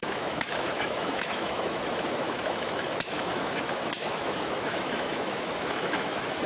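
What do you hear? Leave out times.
Wood fire burning under a cooking grill: a steady hiss of flame.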